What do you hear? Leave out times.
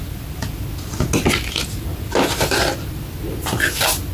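Paper and thin cardboard being handled: a cardboard CD sleeve opened and a folded paper leaflet pulled out and unfolded, heard as several short rustles with quiet gaps between.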